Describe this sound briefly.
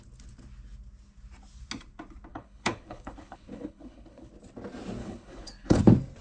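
Turntable being dismantled from underneath: scattered small clicks and knocks of a screwdriver working the screws of the hardboard bottom panel.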